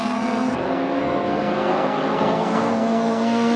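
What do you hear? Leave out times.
Ford Escort race car's Cosworth-headed Pinto four-cylinder on twin 48 mm Dellorto carburettors, running hard on track at high revs. The engine note climbs and drops as it accelerates and lifts, with several abrupt jumps between cut-together passes.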